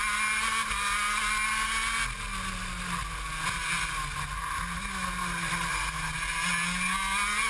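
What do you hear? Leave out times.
125cc two-stroke KZ2 shifter kart engine at full race pace, heard close up from the kart itself. Its pitch climbs repeatedly under acceleration and drops sharply each time the driver brakes and downshifts for a corner.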